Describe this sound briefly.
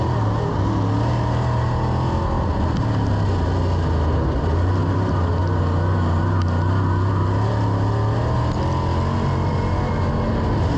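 Dirt late model race car's V8 engine running hard on track, heard from an onboard camera inside the cockpit, its pitch rising and falling as the driver works the throttle.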